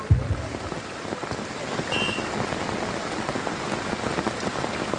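Heavy rain falling steadily, a dense patter of drops, with a single sharp thump about a third of a second in.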